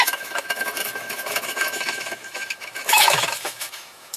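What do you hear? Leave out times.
Light clinks, rattles and rustles of small plastic toilet-tank parts being handled and fitted.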